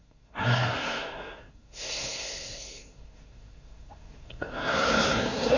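A man breathing heavily, three long audible breaths. The first has a low voiced sigh in it, and the next two are hissier.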